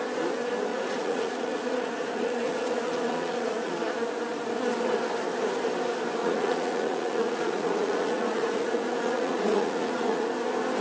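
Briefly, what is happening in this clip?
Many bees buzzing together: a steady, dense hum of many overlapping wingbeat pitches that doesn't let up.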